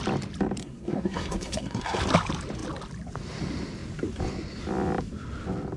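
Hooked shark splashing at the water's surface beside a kayak, mixed with many short knocks and clicks of fishing gear and the hull, one a little louder about halfway through.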